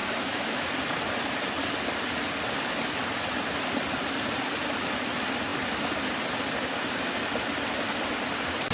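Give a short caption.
Steady rush and splash of a shallow woodland stream running over low rock ledges in small cascades.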